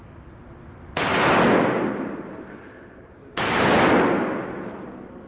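Two handgun shots about two and a half seconds apart, each followed by a long echo off the concrete walls and ceiling of an indoor range.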